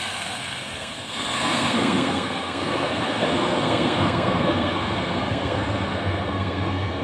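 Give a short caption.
Lockheed Martin MC-130J's four turboprop engines and propellers running loud at high power on the runway, a steady dense roar with a low hum underneath.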